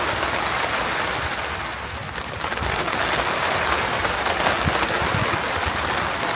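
Rain falling steadily, a dense even hiss that starts suddenly just after the beginning.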